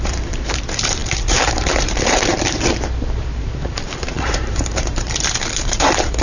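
Foil Topps Chrome baseball card pack wrappers crinkling and tearing as packs are opened by hand, in irregular bursts with a quieter stretch a little past the middle.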